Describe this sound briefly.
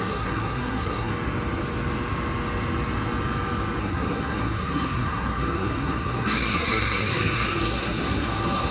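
NJ Transit electric locomotive standing at the platform, its equipment humming steadily with several held tones over a low rumble.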